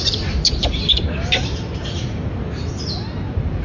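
Newborn macaque infant giving short, shrill distress squeals while being handled by its mother. The squeals come thick in the first second and a half, the loudest about a second in, then thin to a few fainter calls.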